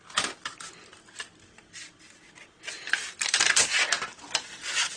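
Thin plastic casing of an HP CM03XL laptop battery pack clicking and clattering as it is handled, with a dense run of clicks about three and a half seconds in and a few more near the end.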